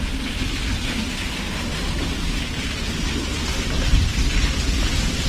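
Wind rumbling on the camera microphone over a steady outdoor hiss.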